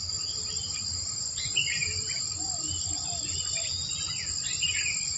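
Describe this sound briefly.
Steady, high-pitched chorus of insects.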